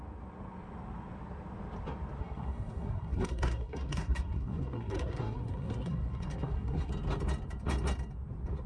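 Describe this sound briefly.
Zamperla Windstorm roller coaster train running on its steel track, heard from on board: a steady low rumble of wheels with bursts of clattering and rattling.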